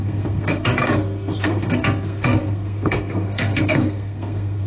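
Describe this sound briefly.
Irregular metal clicks and knocks of a hand tool screwing a new, thread-taped safety valve tight into an espresso machine's boiler fitting, over a steady low hum.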